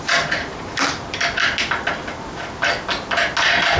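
Small metal parts clicking and clinking as hardware is fitted by hand to a metal bracket clamped in a bench vise: a dozen or so irregular, sharp taps.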